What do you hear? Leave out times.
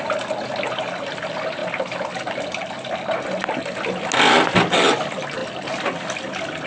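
Water trickling steadily down a small artificial-rock patio fountain.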